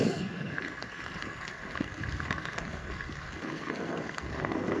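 Ground meat sizzling and crackling in a frying pan on a camp stove, a steady run of fine pops, with a brief louder noise at the very start.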